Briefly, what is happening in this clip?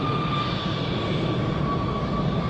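Jet airliner engines running.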